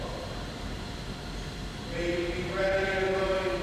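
A single voice singing long, held notes in a reverberant church. It pauses for the first two seconds and comes back about two seconds in.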